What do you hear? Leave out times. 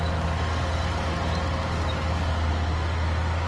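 Bobcat skid steer's diesel engine running steadily, driving its EZ Mow 72-inch brush cutter through grass and undergrowth: a constant low hum with a steady higher whine on top.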